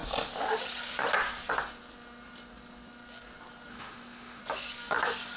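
Clear plastic legs of a small hexapod robot clicking and knocking on a wooden desk as a hand moves them, with a few separate knocks in the first two seconds and lighter sounds after.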